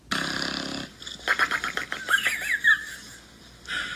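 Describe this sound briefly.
A bulldog snoring in its sleep: two long snores, with a run of clicks and short high squeaks between them.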